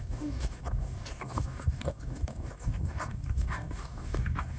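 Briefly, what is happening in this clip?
Half-Arabian, half-Tennessee Walker foal eating wet feed from a plastic tub: slurping and chewing, with many irregular small wet clicks and smacks.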